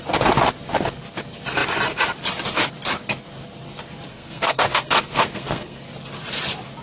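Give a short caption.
Moulding sand being packed and worked by hand and tool in a sand-casting flask.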